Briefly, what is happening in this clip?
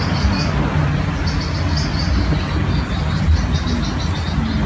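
Steady low rumble of a ride boat moving along a water channel.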